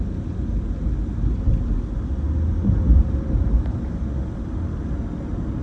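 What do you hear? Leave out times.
Steady low road and engine rumble heard inside a moving car's cabin, with a few brief louder thuds.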